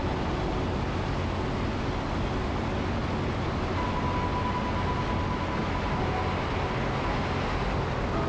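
Steady rumble of a vehicle driving through a road tunnel: engine, tyre and wind noise with no break.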